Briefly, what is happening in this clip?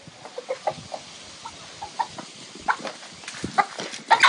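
A flock of domestic chickens clucking and calling.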